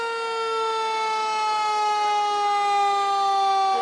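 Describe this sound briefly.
Fire engine sirens sounding as the trucks pass: one long siren tone slides slowly downward in pitch throughout.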